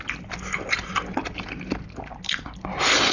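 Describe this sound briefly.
A person slurping ramen noodles and broth from a spicy gochujang stew, close to the microphone.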